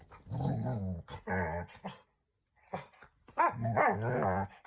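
Large dog vocalizing in two bouts of grumbling, growling barks whose pitch bends up and down.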